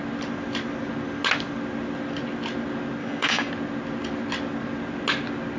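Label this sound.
airsoft pistol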